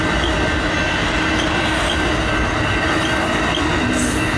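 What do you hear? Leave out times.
Passenger train rolling past a grade crossing.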